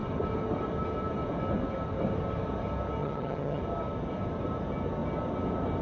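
Baldwin 2-8-0 steam locomotive No. 734 moving slowly tender-first: a steady rumble and hiss from the engine and running gear, with a thin steady high whine and a couple of light knocks.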